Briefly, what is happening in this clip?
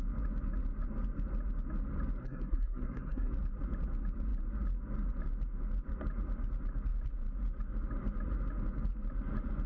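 Steady wind rush and rumble over a handlebar-mounted GoPro on a road bike riding at speed, with tyre and road noise underneath.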